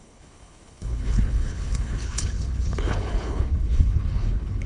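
A faint steady hiss, then about a second in a steady low wind rumble on the microphone takes over, with rustling and a few light clicks from a small boat on the water among reeds.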